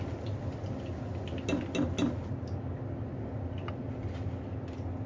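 Wire spider strainer clinking against a ceramic-coated wok as deep-fried fish pieces are scooped out of the oil. There is a cluster of clinks about one and a half seconds in and a few lighter ones after, over a steady low hum.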